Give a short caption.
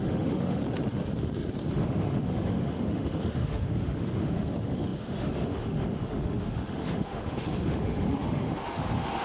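Outdoor city street noise: a steady low rumble of traffic and wind on the microphone.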